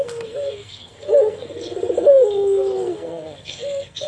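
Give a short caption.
Ringneck dove (burung puter) cooing in repeated rolling phrases.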